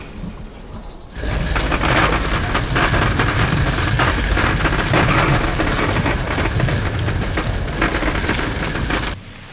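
Metal wheeled gurney rattling and rumbling as it is pushed along a paved street, starting about a second in and cutting off suddenly near the end.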